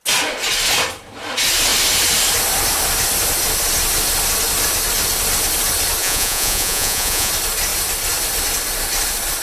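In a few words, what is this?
car engine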